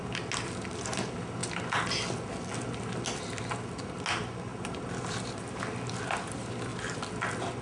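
Chinese box turtles biting and crunching monkey chow: a scatter of irregular sharp crunches and clicks, the loudest about one and a half and four seconds in, over a faint steady low hum.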